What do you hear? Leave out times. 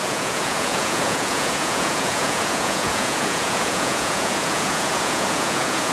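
Shallow rocky stream running over stones, a steady rush of water.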